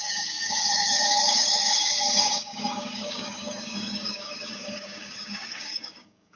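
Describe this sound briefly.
Wood lathe running with a gouge cutting the spinning beech blank.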